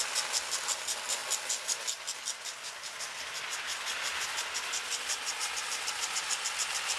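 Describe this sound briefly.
Vintage Lionel standard gauge toy train, a steam-type locomotive pulling freight cars, running around a small oval of track.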